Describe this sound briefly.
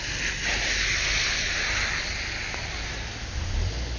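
Road traffic on wet roads: a steady low rumble with tyre hiss that slowly fades.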